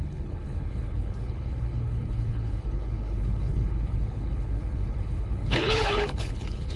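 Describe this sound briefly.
Steady low rumble inside a moving car's cabin, from tyres on a snow-covered road and the engine.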